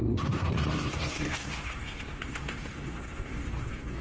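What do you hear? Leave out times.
An egg frying in a small skillet.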